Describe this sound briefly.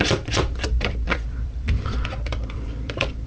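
A tarot deck shuffled by hand.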